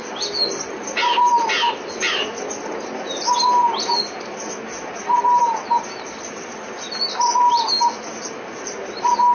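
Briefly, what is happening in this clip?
Young common starlings calling from a nest box: a continuous high, scratchy chatter.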